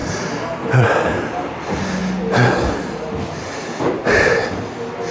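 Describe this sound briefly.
A man breathing hard after a strenuous set of dumbbell curls.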